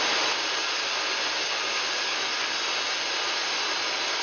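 Wet/dry shop vacuum running steadily at full power, a loud even rush of air with a faint constant high whine.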